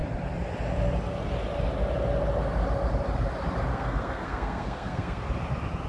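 Inland container ship passing close by: the steady low rumble of its engine, with water rushing from its bow wave that is strongest around the middle.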